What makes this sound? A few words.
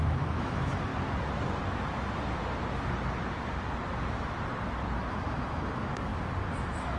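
outdoor ambience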